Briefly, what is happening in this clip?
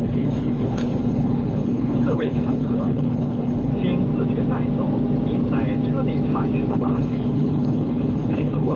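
Airport coach's engine and road noise heard from inside the passenger cabin.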